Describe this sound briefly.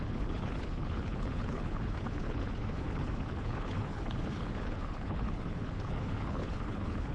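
Steady wind rumble and buffeting on an action camera's microphone while it moves at speed, with a few faint clicks.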